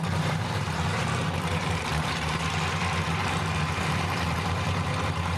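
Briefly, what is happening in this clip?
Drag-race cars idling at the starting line.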